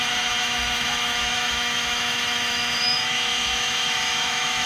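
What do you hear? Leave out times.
Benchtop mini lathe running steadily under a cut, its motor and gears making a steady whine of many tones.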